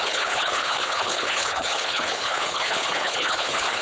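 Audience applauding: dense, steady clapping from a seated crowd.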